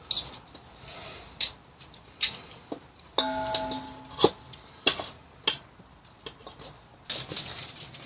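A metal fork clinking and scraping against a stainless steel bowl while cooked chicken meat is pulled off the bones: sharp separate clicks every half second to second, and once, just past the middle, the bowl rings briefly with a clear metallic tone.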